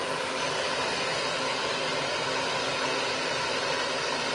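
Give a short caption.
Bernzomatic TS8000 trigger-start torch burning with a steady, loud hiss as its flame heats a brass tub spout adapter to sweat-solder it onto a copper pipe.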